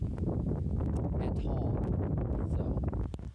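Wind buffeting the microphone: a loud, steady low rumble that drops away suddenly at the end.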